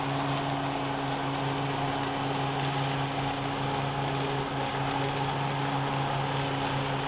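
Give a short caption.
Toro TimeMaster 30-inch walk-behind mower's engine running steadily as it mows and bags fallen leaves, with a steady hum over blade and grass noise.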